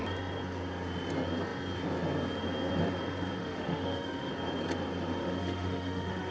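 Battery-powered Ryobi 72 V zero-turn ride-on mower running while mowing, its brushless electric motors giving a steady low hum under a thin, steady high whine.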